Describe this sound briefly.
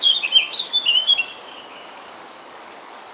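Birds chirping and singing in scattered bursts over a steady background hiss, like a recorded nature ambience.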